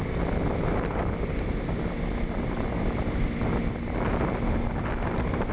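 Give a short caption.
Wind buffeting a helmet-mounted camera's microphone at highway speed, over the steady hum of a Kawasaki Ninja 250's parallel-twin engine.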